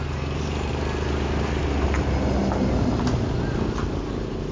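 A motor engine running steadily with a low hum, with a few faint clicks over it.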